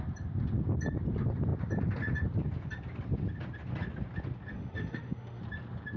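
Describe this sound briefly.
Utility boom truck driving along a road, heard from its open cargo bed: a steady engine and road drone, with loaded gear and aluminium ladders rattling and knocking throughout.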